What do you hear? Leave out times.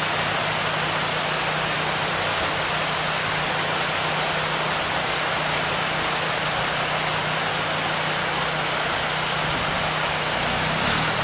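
Steady rush of shallow stream water running over rocks, with the low, steady drone of a Land Rover Discovery engine running underneath.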